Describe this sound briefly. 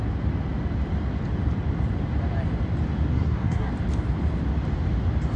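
Steady low rumble of a Shinkansen bullet train running at speed, heard inside the passenger cabin.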